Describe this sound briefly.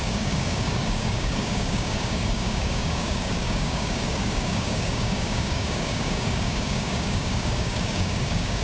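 Water rushing through the wooden mill race beneath an undershot mill wheel: a steady, unbroken sound of falling, churning water with no knocks or rhythm.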